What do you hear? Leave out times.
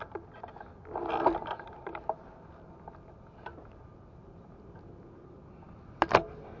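Irregular light mechanical clicks and ticks from the moving vehicle the camera rides on.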